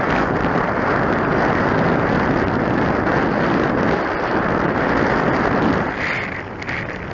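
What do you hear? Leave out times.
Wind buffeting the microphone of a camera on a moving bicycle.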